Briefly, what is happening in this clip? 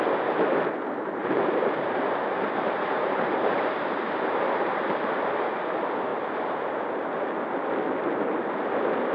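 Wind rushing over the onboard camera's microphone of an RC glider in flight: a steady rough rush of air with a faint steady tone under it.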